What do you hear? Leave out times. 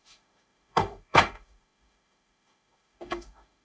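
Tarot cards and a card deck handled on a tabletop, giving short taps and knocks.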